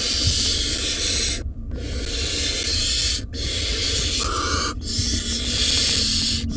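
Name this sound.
barn owl chick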